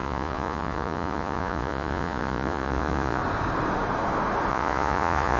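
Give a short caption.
City street traffic ambience.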